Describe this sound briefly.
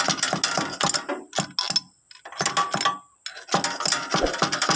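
Ratchet wrench clicking in quick runs as a bolt on a tractor's brake housing is turned, with short pauses between strokes.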